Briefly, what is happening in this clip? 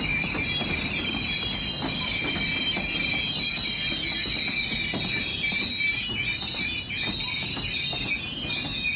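Passing train of loaded flatcars: a steady rumble of steel wheels rolling over the rails with a clickety-clack.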